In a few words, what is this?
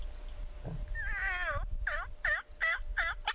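wild turkey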